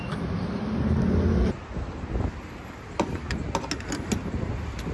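Gas pump handling: a sharp click, then a low hum that swells and stops abruptly about one and a half seconds in. A quick run of sharp metallic clicks and clunks follows as the fuel nozzle is fitted into the car's filler neck.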